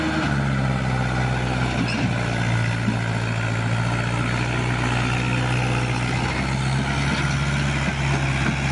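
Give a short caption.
Mahindra tractor's diesel engine under load.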